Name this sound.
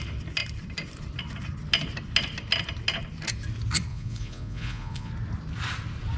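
ratchet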